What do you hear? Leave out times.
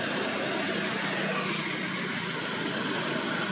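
Steady outdoor background noise: an even, continuous hiss with a faint low hum underneath, unchanging throughout.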